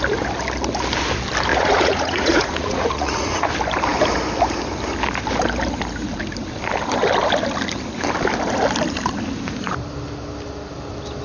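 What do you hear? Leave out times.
Water sloshing and swishing around the legs of an angler wading waist-deep through a lake, in uneven surges.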